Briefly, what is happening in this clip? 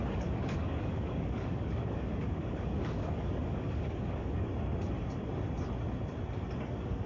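Heavy rain and wind of a storm heard from inside a house: a steady, loud rushing with a low rumble and scattered faint ticks.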